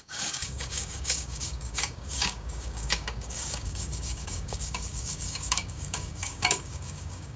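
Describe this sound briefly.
Metal radio chassis plate being cleaned: irregular scraping and scrubbing strokes on the metal.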